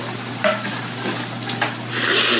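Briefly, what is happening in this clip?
Kitchen background: a steady low hum under a soft hiss, with a few light clicks of utensils.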